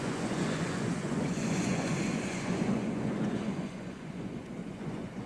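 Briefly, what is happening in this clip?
Sea surf washing and breaking, with wind on the microphone.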